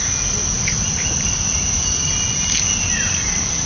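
Insects droning in one steady, high-pitched tone, with a few sharp clicks: one near the start and one about three-quarters of the way through.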